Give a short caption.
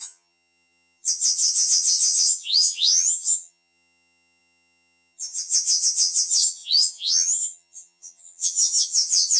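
Bananaquit (Coereba flaveola) singing.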